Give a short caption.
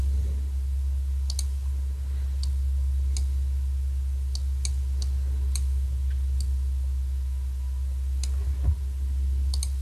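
Computer mouse buttons clicking at irregular intervals while files are dragged into tracks, over a steady low hum.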